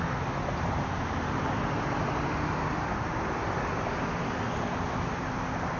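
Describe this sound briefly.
Engine and traffic noise.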